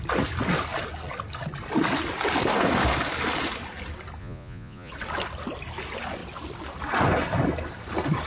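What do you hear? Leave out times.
Water splashing and sloshing as a person wades, dives and swims in shallow seawater.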